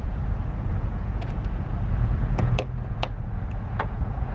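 Small sharp clicks of plastic roof-rail mounting clips being handled and pressed down onto the roof-channel posts, about five in all, most of them in the second half. Under them runs a steady low outdoor rumble.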